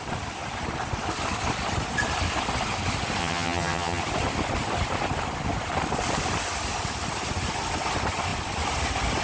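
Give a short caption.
Gletscherblitz roller coaster train running along its track, a steady mechanical rumble with wind noise on the microphone.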